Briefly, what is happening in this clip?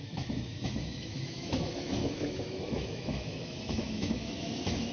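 Red Meitetsu commuter electric train pulling away from the platform and accelerating past, its traction motors whining up in pitch while the wheels clatter over rail joints.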